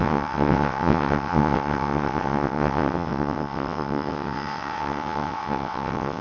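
Motorcycle running at road speed, its engine mixed with steady wind noise on the camera's microphone.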